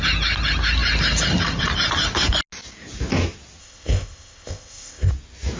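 A busy, fast-repeating crackle over a low rumble, cut off abruptly about two and a half seconds in. It is followed by a few soft thumps and rustles of a cat pouncing and rolling on a bedspread.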